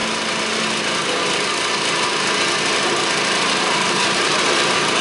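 Lambretta scooter's single-cylinder two-stroke engine running steadily, its newly restored engine back in running order.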